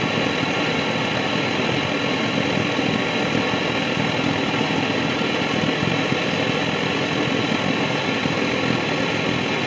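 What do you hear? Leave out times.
Pressurised paraffin blowlamp burning, its vaporised paraffin jet making a steady row that does not change.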